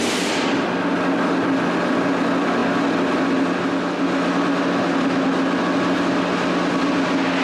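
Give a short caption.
Powder coating booth's extraction system running with a loud, steady hum and rush of air.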